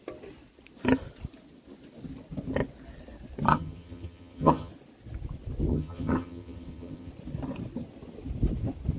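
A sow and her piglets grunting in a pen, as a scatter of short separate sounds.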